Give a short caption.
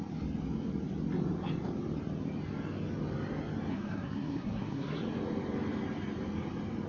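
Steady drone of a running engine.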